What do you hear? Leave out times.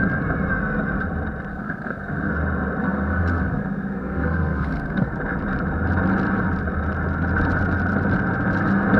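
Off-road race vehicle's engine running hard at speed on a dirt road, with wind and road noise throughout.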